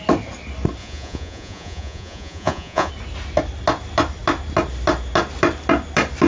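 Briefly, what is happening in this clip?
Wooden mallet striking a carving chisel into a wooden barongan mask block. A few scattered blows come first.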